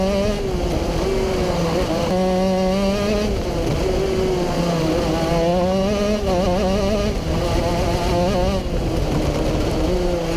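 Racing kart engine running hard at high revs, its pitch dropping and climbing again several times as the kart brakes for corners and accelerates out of them.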